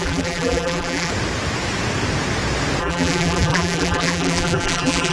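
Swollen, flooded river rushing steadily past its rocky bank: a churning brown torrent of floodwater.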